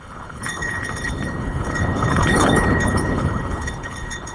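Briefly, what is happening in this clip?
Mountain bike riding fast down a dusty dirt trail, heard from a helmet camera: wind buffeting the microphone and tyres rolling and crunching over dirt and gravel, with scattered rattles and clicks from the bike.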